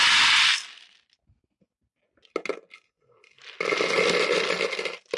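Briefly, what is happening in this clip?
Small plastic beads rattling and clattering in a plastic tub.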